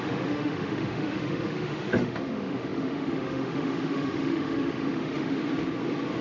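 A steady mechanical hum, low and even, with one short knock about two seconds in.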